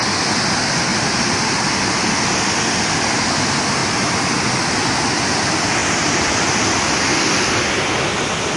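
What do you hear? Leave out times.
Steady rush of river water flowing over stepped rock ledges.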